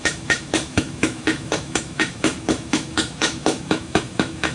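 A small hammer tapping on a carved figurine in light, quick, even taps, about four a second, working through acupressure points.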